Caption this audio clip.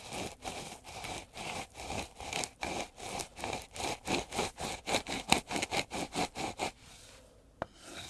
I used a Zoom H4n Pro capsule mic to record a wooden mortar and pestle. I filled it with bird seed (small seeds) and used a variety of techniques to grind the seed down. I also tapped the sides of the mortar with the pestle. This sound is in mono.